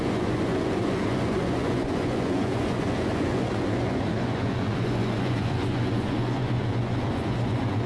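Fast ferry under way at speed: a steady low engine drone mixed with the rush of wind and churning water. The hum grows stronger about halfway through as the higher hiss thins out.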